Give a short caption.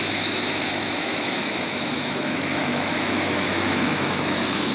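Loud, steady helicopter noise: the turbine and rotor run evenly, with a high hiss over a low drone.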